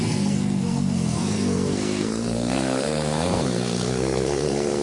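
Motocross dirt bike engine revving hard, its pitch climbing to a sharp peak about three and a half seconds in and then dropping away.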